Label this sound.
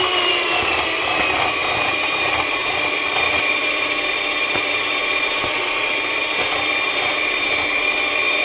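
hand mixer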